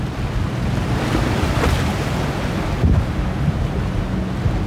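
Choppy inlet water washing and splashing against shoreline rocks, with the low steady drone of a motor boat's engines underneath; one sharp splash about two seconds in and a low thump about a second later.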